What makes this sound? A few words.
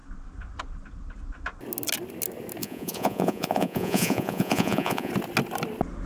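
metal tools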